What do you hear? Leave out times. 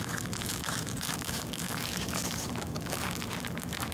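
Scissors snipping through bubble wrap, the plastic crinkling as it is handled: a faint, irregular run of small cuts and crackles.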